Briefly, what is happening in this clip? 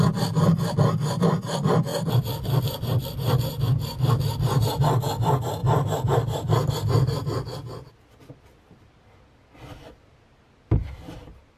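Steel axe head being honed on a wet whetstone.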